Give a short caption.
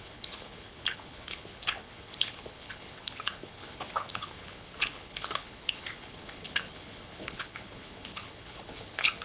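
Close-miked wet mouth sounds: irregular lip smacks and tongue clicks, a few of them much louder pops.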